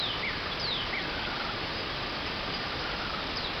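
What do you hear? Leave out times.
Wild turkey gobbling faintly, with many short, high chirps of small birds scattered throughout over a low hiss.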